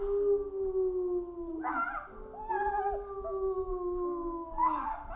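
Howling: long held calls that slowly fall in pitch, a new one starting about every two to three seconds, with several pitches sounding at once.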